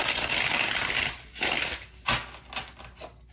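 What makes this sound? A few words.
playing cards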